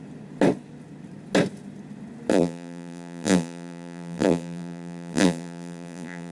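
An axe chopping into the trunk of a small tree: six sharp blows, about one a second.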